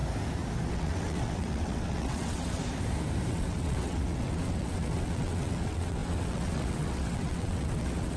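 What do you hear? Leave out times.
The Rhine Falls at close range: a steady, loud rush of falling and churning water that does not let up.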